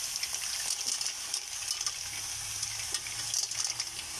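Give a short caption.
Fresh green mussels tipped into a hot wok of sautéed vegetables: a steady sizzle, with the shells clattering against each other and the wok in bursts of sharp clicks as they pour in.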